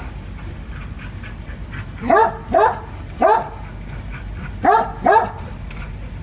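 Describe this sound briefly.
A dog barking at a monitor lizard: seven sharp barks in three bursts of two, three and two, with short gaps between the bursts.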